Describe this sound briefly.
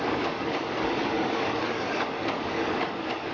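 Electric commuter train passing close by: a steady run of wheel-on-rail noise with a low hum and scattered wheel clacks over the track.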